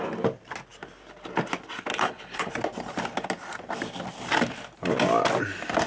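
Hands prying and sliding a clear plastic outer cover off a Blu-ray tin case: irregular clicks, scrapes and rustles of plastic against the case.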